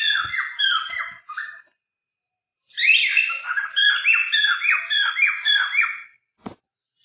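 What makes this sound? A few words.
cockatiel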